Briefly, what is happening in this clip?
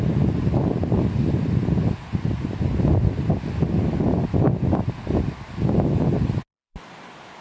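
Wind buffeting the microphone.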